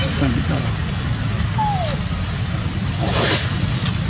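A steady low rumble, with one short falling whistle-like call about halfway through. Near the end comes a brief scrape of dry leaf litter and dirt as a young monkey scuffs the ground.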